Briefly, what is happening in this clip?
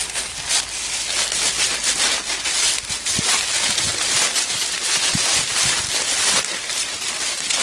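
Dry leaf litter crackling and rustling under the feet of a small dog and the person walking with it through brush.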